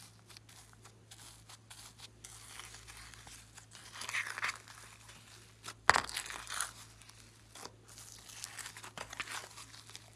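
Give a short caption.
Glitter slime being peeled out of a container and stretched and squeezed by hand, giving irregular sticky crackles, pops and tearing sounds.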